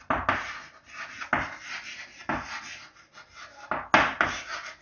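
Handwriting: a writing tool scratching across a surface in short, irregular strokes, some louder than others, with a quick cluster of strokes about four seconds in.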